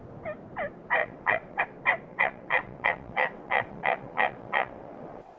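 A series of about fifteen turkey yelps, about three a second, starting soft and getting loud within the first second, then holding steady until they stop.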